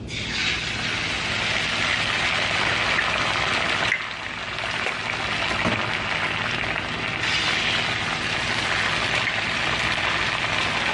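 Eggs sizzling steadily as they fry in butter in a nonstick frying pan, after an egg is cracked into the pan with a couple of sharp taps near the start. A sharp tick and a brief drop in the sizzle come about four seconds in.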